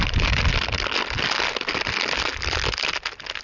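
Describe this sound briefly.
Plastic snack packet crinkling and crackling loudly as gloved hands handle it close to the microphone.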